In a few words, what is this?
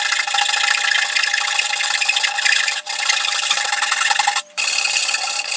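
handsaw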